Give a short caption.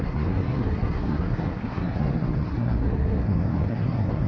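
Wind buffeting the microphone: a continuous low rumble with a rushing hiss above it, swelling and easing a little.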